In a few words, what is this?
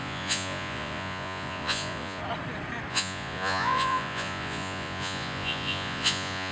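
shuttlecock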